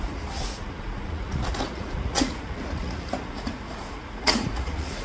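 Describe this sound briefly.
Cardboard laptop box being handled and its lid opened: a string of knocks, scrapes and rustles.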